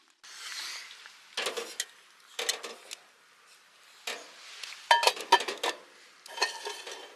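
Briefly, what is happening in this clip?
Metal camp stove and cookware being handled.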